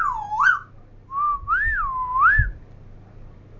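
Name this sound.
parrot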